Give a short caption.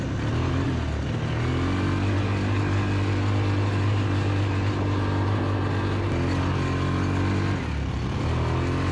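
ATV (quad bike) engine running under throttle as it is ridden.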